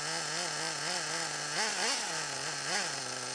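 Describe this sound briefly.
RC buggy's small engine idling steadily with a buzzy, chainsaw-like note, blipped up in short revs again and again.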